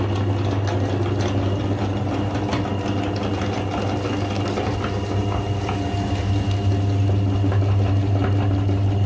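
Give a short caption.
Motor-driven meat grinder running with a steady mechanical hum, with a fine crackle as it crushes chocolate sandwich cookies into crumbs.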